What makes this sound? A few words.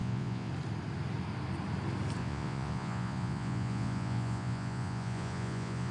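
wolf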